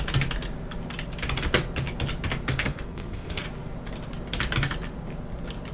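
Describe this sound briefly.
Typing on a computer keyboard: quick runs of keystrokes in several bursts.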